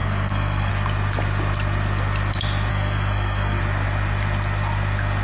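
Small wet splashes and drips of water as a hand lifts and holds a goldfish in a shallow tub, over a steady low hum; two sharper clicks come close together about two and a half seconds in.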